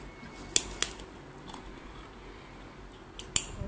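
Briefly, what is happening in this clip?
Metal screw cap being twisted off a wine bottle.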